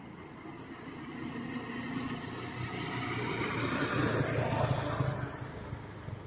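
Motorcycle engine passing by on a road: it grows louder, is loudest about four seconds in, then fades away.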